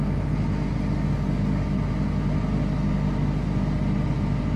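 Panda portable spin dryer running at full spin speed, about 3,200 rpm, with a load of wet laundry: a steady motor and drum hum that does not change.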